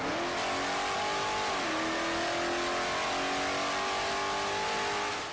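Modified Toyota Tundra pickup's engine run at high revs under load on a chassis dynamometer. It holds a loud, steady pitch with a heavy hiss over it, and the pitch dips briefly about one and a half seconds in before holding again.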